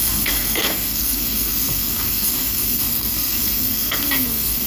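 Pork belly sizzling on a tabletop grill, a steady hiss. Metal tongs click against the grill a couple of times, about half a second in and again near the end.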